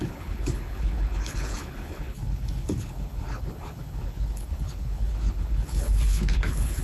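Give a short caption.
Stylus nib on a Wacom Cintiq 24 Pro pen display, scratching and tapping across the screen in short drawing strokes: a continuous run of small scrapes and ticks.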